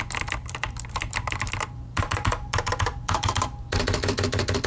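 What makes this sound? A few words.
mechanical keyboard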